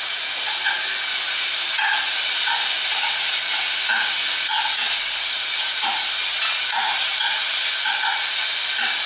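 Small lardons (allumettes) sizzling in a saucepan as they start to cook, a steady hiss, with a utensil stirring them and clacking against the pan a dozen or so times from about one and a half seconds in.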